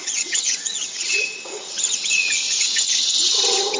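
Forest ambience: quick runs of short, high-pitched chirps, with a few brief whistles, over a faint hiss.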